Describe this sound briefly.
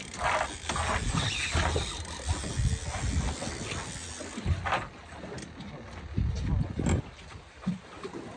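Short, unintelligible shouts and several sharp knocks on a small boat, over a steady low rumble.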